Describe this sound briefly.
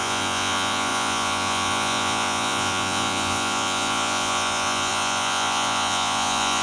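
Bohm HB14 twin-cylinder Stirling model engine running steadily, its many linkages and ball-bearing joints making a fast, busy sewing-machine sound.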